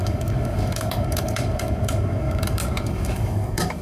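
Fire crackling as it catches under a load of split logs in a Solarfocus Therminator II log boiler's chamber, over the steady hum of the boiler's fan. Near the end the metal chamber door is pushed shut with a few clunks.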